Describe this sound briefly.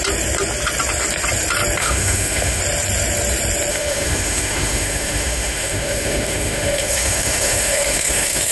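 Campfire cooking: a wood fire with scattered crackles and metal clinks against a cooking pot, over a faint thin whistle that slowly sinks in pitch.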